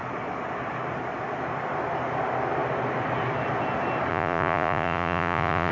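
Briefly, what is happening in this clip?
WDP4 diesel-electric locomotive approaching under power, its EMD two-stroke diesel engine running with a steady low hum over the rumble of the train, growing steadily louder as it nears.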